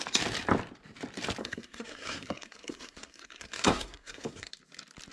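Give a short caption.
Plastic zipper-lock bag crinkling and rustling irregularly as hands handle and open it, with a few sharper, louder crackles.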